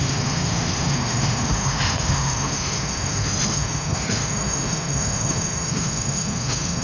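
Steady high-pitched insect drone from the surrounding trees, unbroken throughout, with a low steady hum underneath.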